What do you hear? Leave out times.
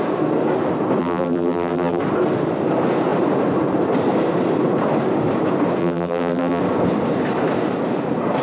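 Tees Transporter Bridge in motion, its gondola hung from a trolley that runs on rails along the top span.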